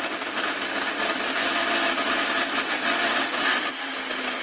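Small electric blender running steadily, its motor and blades churning wet tomato chutney into a smooth paste.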